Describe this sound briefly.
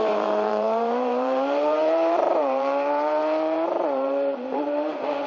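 Racing car engines at full throttle, one car after another. The pitch climbs through each gear and drops on lifts and downshifts into the bends.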